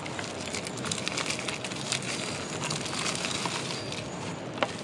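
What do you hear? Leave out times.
Wood fire crackling in a campfire pit, a steady crackle with sharp single pops now and then.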